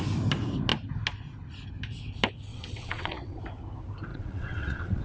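Chalk writing on a blackboard: several sharp taps as the chalk strikes the board, with short scratchy strokes in between.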